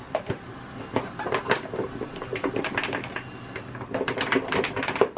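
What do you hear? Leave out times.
Raw chicken feet dusted with corn flour being shaken in a lidded plastic bowl to coat them: a run of rattling knocks.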